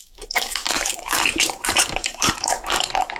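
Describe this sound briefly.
Crunching and chewing of a chocolate-coated ice cream bar, the crisp chocolate shell crackling through repeated bites with brief pauses between them.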